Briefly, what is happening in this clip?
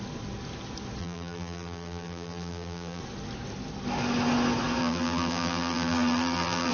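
Fully automatic hydraulic bandsaw running: after a click.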